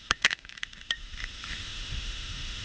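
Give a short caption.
Hurricane Irma's wind and heavy rain.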